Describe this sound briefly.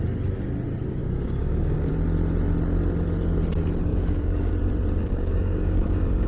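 Yamaha Aerox 155 scooter's single-cylinder four-stroke engine running under way, heard from the rider's seat, its revs rising and easing several times as the scooter speeds up and slows in traffic.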